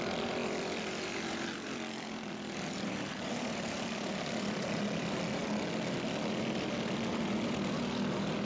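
Several small kart engines running hard together as the karts lap a dirt oval, a steady high buzz that dips briefly about one and a half seconds in, then holds steady again.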